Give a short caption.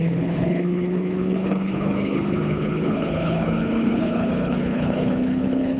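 Dodge Challenger engine with a Corsa Xtreme exhaust running hard on a chassis dynamometer: it holds a steady speed.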